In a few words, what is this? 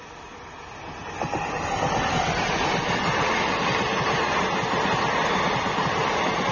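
train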